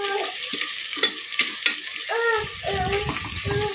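Sliced onions sizzling as they fry in sunflower oil and ghee, stirred in the pan, with a few light knocks of the utensil against it.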